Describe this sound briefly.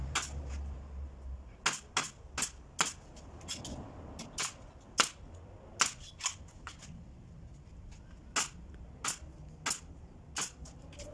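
Pneumatic nail gun firing again and again, each shot a sharp snap, unevenly spaced and sometimes two or three in quick succession, as wooden strips are nailed into the inner frame of a hollow-core door.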